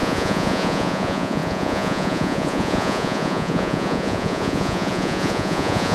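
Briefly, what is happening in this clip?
Surf washing against a rock jetty with wind on the microphone, a steady rushing noise.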